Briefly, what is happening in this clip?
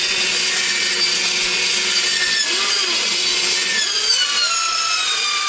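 Small benchtop band saw running and slowly cutting through a block of wood: a steady mechanical whine made of several tones.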